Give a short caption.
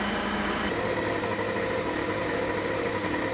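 A fire truck's engine and pump running steadily.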